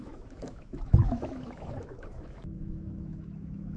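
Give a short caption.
Canoe paddling.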